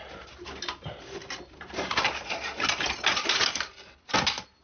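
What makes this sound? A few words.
hand tools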